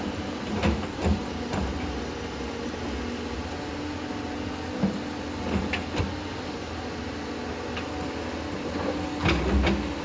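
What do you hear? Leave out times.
Doosan excavator's diesel engine running steadily.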